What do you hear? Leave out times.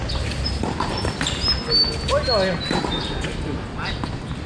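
Tennis balls being struck by rackets and bouncing on a hard court during a doubles rally.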